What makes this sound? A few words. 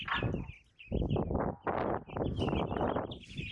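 duckling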